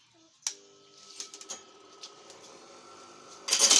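Homemade corn sheller driven by a bench-grinder motor: a click, then the motor running with a steady hum. Near the end a loud rattling rush sets in as an ear of corn is pushed into the spinning perforated drum and the kernels are stripped off the cob.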